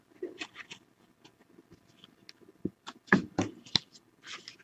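Mostly near silence, broken by faint clicks and rustles of trading cards and a hard plastic graded-card slab being handled, with a sharper click a little past three seconds.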